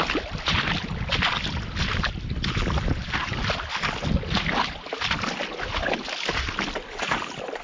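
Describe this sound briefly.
Gusty wind buffeting the microphone, with small waves lapping and splashing on a pebble lakeshore.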